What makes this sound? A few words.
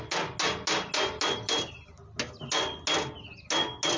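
hammer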